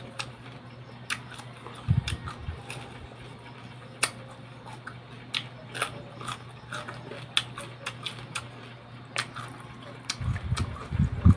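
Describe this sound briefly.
Close-up chewing of raw cucumber: scattered short crunchy clicks and wet mouth sounds.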